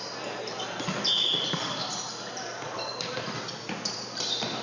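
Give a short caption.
Echoing gymnasium hubbub during volleyball play: many voices talking and calling out, with frequent sharp thumps of volleyballs being hit and bounced on the wooden floor.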